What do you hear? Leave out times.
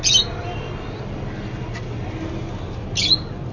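A bird gives five short, harsh squawks at uneven intervals, over steady yard background noise.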